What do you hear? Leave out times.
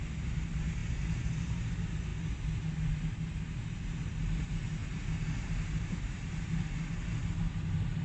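Steady low rumble of a car's engine and tyres on the road, heard from inside the cabin while driving in traffic.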